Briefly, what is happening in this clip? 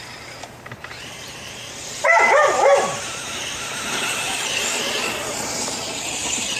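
Dog barking.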